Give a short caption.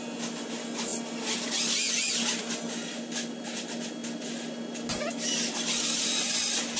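A competition robot's electric motors whirring in several bursts as it drives and moves its arm, over a steady low hum.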